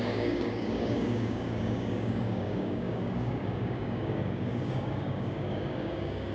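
Several small-engine race cars running together on a dirt track: a steady, loud drone of overlapping engine notes, with slight rises and falls in pitch as they go around.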